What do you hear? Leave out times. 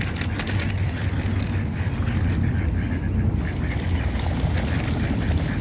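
Mallard ducks quacking repeatedly over a steady low rumble.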